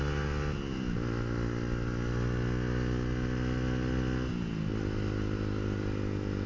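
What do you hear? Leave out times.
Onboard sound of a Yamaha Vixion's single-cylinder four-stroke engine accelerating on the road.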